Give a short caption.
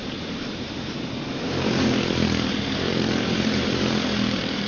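Several quarter midget race cars with Honda 160 single-cylinder four-stroke engines running at racing speed.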